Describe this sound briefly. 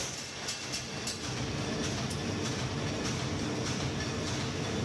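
Automatic broom-handle assembly machine running: a steady mechanical clatter.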